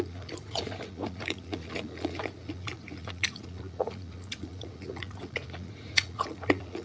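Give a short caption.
Close-miked chewing and wet mouth sounds of a man eating stewed beef offal, with small clicks of a metal spoon scooping from the plate, over a steady low hum.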